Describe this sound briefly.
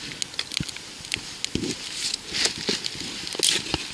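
Small twig fire crackling as it catches, with scattered irregular sharp crackles. It is burning somewhat green wood.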